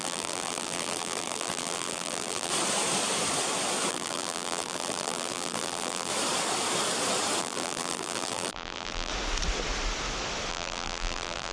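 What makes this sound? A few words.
rushing water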